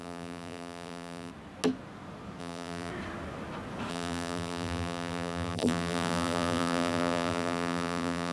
Soundscapes > Urban
Splott - Cone Taps Cars Seagulls - Railway Street
fieldrecording, splott, wales